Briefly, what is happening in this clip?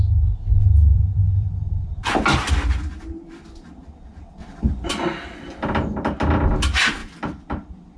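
Angle grinder with a cutting disc cutting through a 20 mm metal tube.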